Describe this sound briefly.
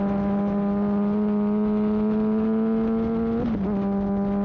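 2008 Yamaha R1's inline-four engine heard from on board while riding.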